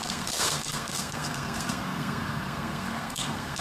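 Stiff Topps Chrome trading cards being slid and shuffled in the hands: a soft swish about half a second in, then two light ticks near the end.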